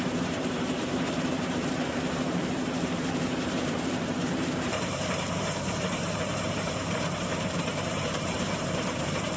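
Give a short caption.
Massey Ferguson 520 Super II combine harvester running steadily while cutting wheat: a loud, even drone of the engine and machinery.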